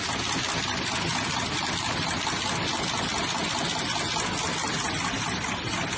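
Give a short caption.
PCB auto insertion machine running: rapid, even ticking over a steady mechanical hum.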